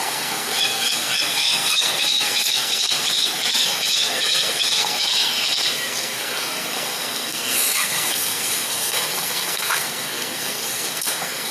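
Outdoor forest ambience: a run of rapid, repeating high chirps lasting about five seconds, then a few sharp clicks near the end.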